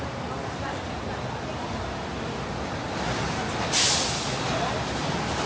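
Steady low rumble of road traffic, with snatches of passers-by's voices. About three and a half seconds in there is a sharp hiss lasting about half a second.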